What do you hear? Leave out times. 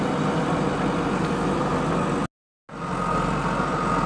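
JCB backhoe loader's diesel engine running steadily.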